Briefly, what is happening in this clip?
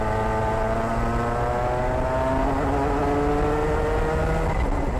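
Racing kart engine at full throttle, heard onboard, its pitch climbing steadily.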